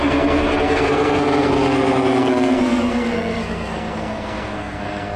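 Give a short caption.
Engine of a large-scale radio-controlled propeller airplane in flight.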